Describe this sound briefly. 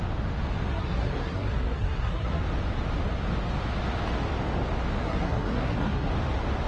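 Steady road and wind noise of a car driving: a constant deep rumble under a rushing hiss that never lets up.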